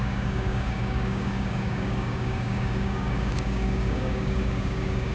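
Steady indoor ventilation hum from building air handling, with several fixed low tones under an even rushing noise.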